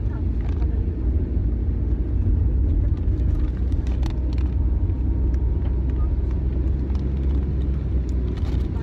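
Steady low rumble of a car's engine and road noise heard inside the cabin, with a few faint light clicks.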